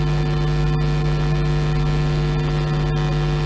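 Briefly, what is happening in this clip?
Steady electrical mains hum: a low, unchanging buzz with many evenly spaced overtones, carried on the broadcast audio line in place of any track sound.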